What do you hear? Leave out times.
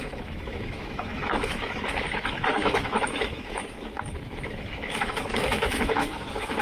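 Mountain bike rattling over a rough dirt and gravel descent: tyres crunching, with scattered clicks and knocks from the bike over a steady low rumble.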